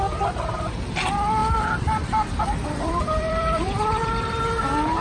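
Several hens clucking, with long drawn-out calls, some rising in pitch, overlapping one another.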